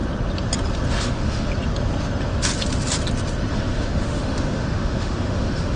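Steady low rumble inside a car cabin with the engine running, with a few short light clicks about half a second in and again around two and a half seconds in.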